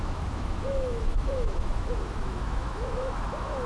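A bird's short hooting calls, each note rising then falling in pitch, repeated about twice a second from about a second in, over a low rumble of wind on the microphone.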